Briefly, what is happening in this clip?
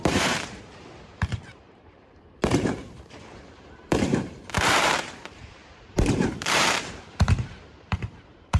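Fireworks going off one after another.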